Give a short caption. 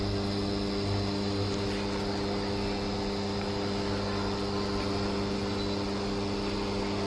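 Steady electrical hum from an Electrolux EIV63440BS induction hob running at full power under a pot of water.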